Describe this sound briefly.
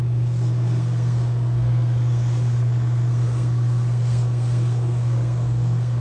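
A steady low hum with a faint even hiss, unchanging in pitch and level.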